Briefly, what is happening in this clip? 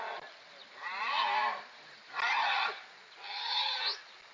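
A hyena held down by a lion squealing in distress.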